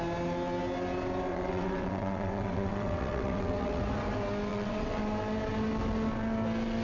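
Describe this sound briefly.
Mazda MX-5 Spec Miata race car's four-cylinder engine heard from inside the cockpit at racing speed, its pitch climbing slowly under power.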